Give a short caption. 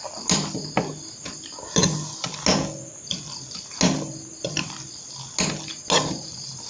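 Metal spoon clinking and scraping against a glass bowl while stirring noodles, with about eight sharp clinks at uneven spacing, each ringing briefly.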